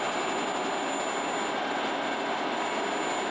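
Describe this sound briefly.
A DB Class 103 electric locomotive standing with its cooling blowers running.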